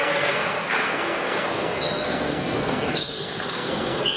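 Table tennis balls ticking on tables and bats, a handful of sharp knocks spaced about a second apart, in a reverberant sports hall with voices in the background.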